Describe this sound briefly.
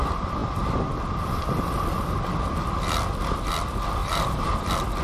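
Wind rushing over the microphone of a bike-mounted camera as a road bicycle rolls along at speed, a steady noise with a constant hum.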